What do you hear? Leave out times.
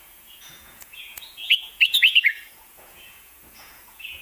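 Red-whiskered bulbul singing.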